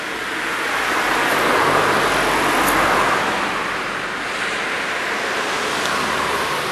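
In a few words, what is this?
noise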